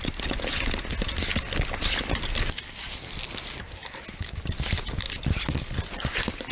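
Loaded Prestige Carp Porter Triporter three-wheel fishing barrow pushed along a rough dirt path: irregular knocks and rattles from the wheels, frame and strapped-on gear, with footsteps and wind rumbling on the microphone. It quietens for a couple of seconds in the middle.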